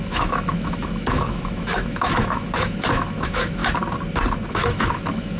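Potato slices being pushed through the dicing grid of a push-down mandoline vegetable chopper: a run of short, irregular scraping strokes, two or three a second, as the blades cut the potato into small cubes.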